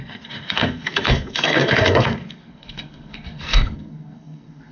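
Clear plastic wrapping on a scooter battery pack being handled, crackling and clicking in a quick flurry for about two and a half seconds, with one more crackle a little later.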